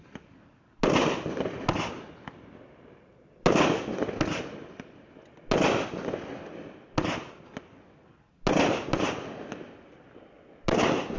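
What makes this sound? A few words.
firework cake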